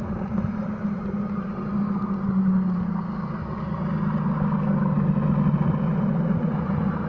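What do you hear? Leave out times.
Boat motor heard through the water while the microphone is submerged: a steady, muffled rumbling hum.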